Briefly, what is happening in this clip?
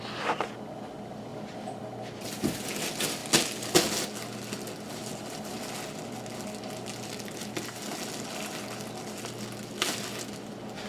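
Plastic packaging crinkling and rustling as kitchen items are handled on a counter, in irregular bursts with occasional light knocks.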